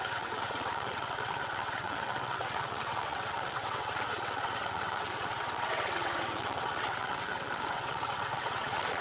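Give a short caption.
A motor running steadily.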